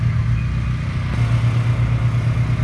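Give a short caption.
Car engine idling with a steady, rhythmic pulsing rumble.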